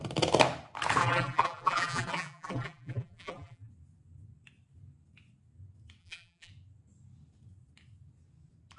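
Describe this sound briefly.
Plastic toy fruit and vegetables being handled and cut apart with a plastic toy knife on a plastic cutting board. Their Velcro-joined halves tear and crackle in three spells of rapid clicking, with plastic pieces knocking together.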